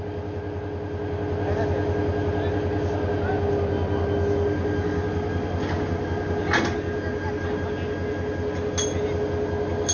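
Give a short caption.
Idling diesel locomotive engine, a steady hum.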